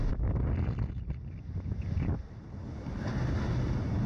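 Strong wind buffeting the microphone over the rushing of waves around a sailing yacht in about 25 knots of wind, easing briefly past the middle.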